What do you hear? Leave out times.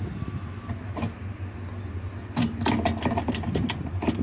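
Steel locking pliers clinking and scraping against a stripped agitator bolt and the plastic agitator shaft as they are worked into a grip.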